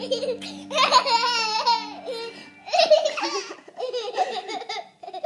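A toddler laughing hard in repeated bursts while being rocked see-saw fashion on an adult's legs, with one long, high laugh of wavering pitch about a second in.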